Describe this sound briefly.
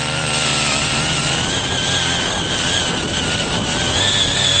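Engine of a CY50 mini foldable cultivator running hard while deep-tilling.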